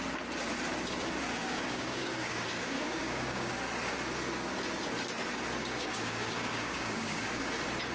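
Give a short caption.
Caterpillar E70B excavator's diesel engine running steadily.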